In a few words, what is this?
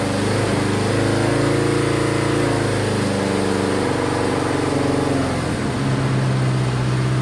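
motorcycle engine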